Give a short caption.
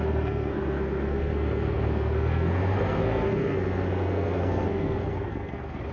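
Inboard engine of an abra water taxi running loudly under way.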